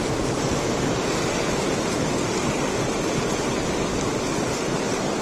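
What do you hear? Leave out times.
Fast, shallow river rushing over rocks: a steady hiss of moving water heard close by. A low rumble of wind on the microphone comes and goes beneath it.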